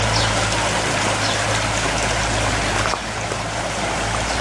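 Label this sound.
stream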